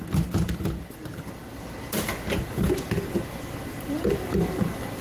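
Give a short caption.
Clicks and knocks of hard plastic as a Ninja blender's lid is unlatched and lifted off the pitcher and handled over a dish.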